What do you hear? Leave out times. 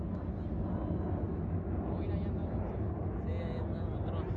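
Loud, continuous jet engine roar from a fighter jet flying overhead, swelling and dipping as it passes.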